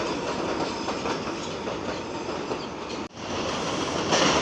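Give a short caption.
Subway train approaching and running past.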